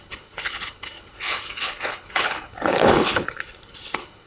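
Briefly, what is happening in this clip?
Pages of a spiral-bound sketchbook being turned, paper sliding and rustling in a run of short rustles.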